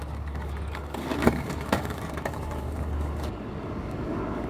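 Small skateboard's wheels rolling steadily over hard paving, with a few sharp clacks of the board between one and two seconds in.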